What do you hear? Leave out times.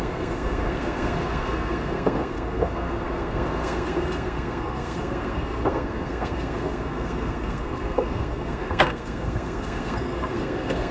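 Fishing boat's engine running steadily under wind and water noise, with a low drone of several held tones.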